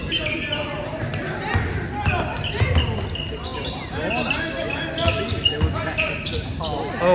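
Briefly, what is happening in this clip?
A basketball dribbling and bouncing on a hardwood gym floor during play, with players' and spectators' voices in the large hall.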